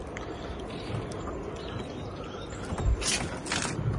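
Steady low wind and river-water noise out on open water, with two short hissing rushes about half a second apart near the end.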